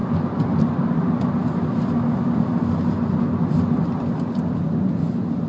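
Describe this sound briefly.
Steady engine and road hum inside the cabin of a moving manual MINI Cooper.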